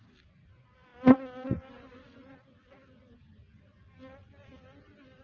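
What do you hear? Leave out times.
Asian honey bees (Apis cerana) buzzing in flight around the entrance of a wooden hive, a wavering buzz that comes and goes as they pass close.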